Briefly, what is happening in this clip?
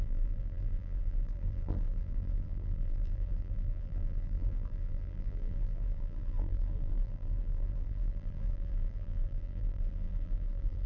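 Steady low running rumble of a moving passenger train heard from inside the carriage, with a faint constant hum over it.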